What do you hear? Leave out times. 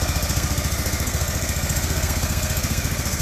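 1955 Harley-Davidson FL Panhead's 74-cubic-inch overhead-valve V-twin idling steadily, running again after sitting for about 20 years.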